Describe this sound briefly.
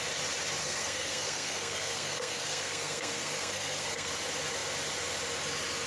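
Marinated chicken and onions sizzling steadily in a nonstick kadai while a wooden spatula stirs them.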